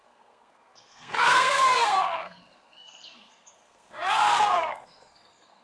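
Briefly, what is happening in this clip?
Elephant trumpeting.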